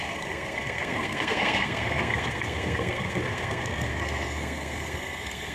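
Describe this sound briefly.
Underwater ambience on a scuba dive: a steady hiss and crackle, with a few louder rushes of scuba divers' exhaled bubbles.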